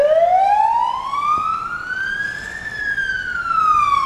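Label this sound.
police siren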